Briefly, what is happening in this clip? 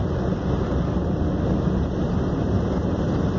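Steady rumble of a car driving on a rain-soaked road, heard from inside the cabin: engine hum with tyres on wet tarmac and rain on the car.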